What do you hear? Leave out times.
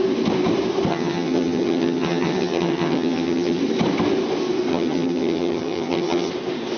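A ten-car JR Central 383 series limited express electric train pulling out past the platform, running with a steady whine and clattering wheels.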